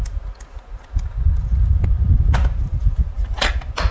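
A screwdriver prying at a small plastic housing, with low handling bumps throughout and a run of sharp clicks and cracks near the end as the plastic starts to crack open.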